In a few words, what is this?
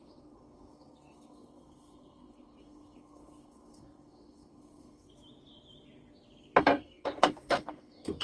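kitchen utensils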